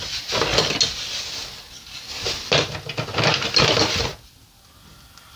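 Hands rummaging through a cardboard box of toys: rustling and crinkling of cardboard and packaging, with a couple of sharper crinkles around three and four seconds in, stopping about four and a half seconds in.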